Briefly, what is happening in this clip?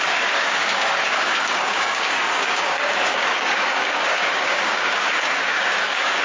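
Model railway train running past: the OO gauge Class 20 locomotive's electric motor whirring and the wheels of it and its goods wagons clicking over the rail joints in an irregular patter.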